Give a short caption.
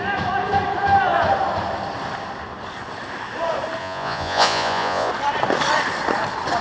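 Indoor ice hockey rink: skate blades scraping and carving the ice.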